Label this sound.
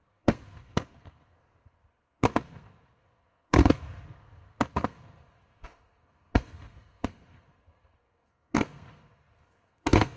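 fireworks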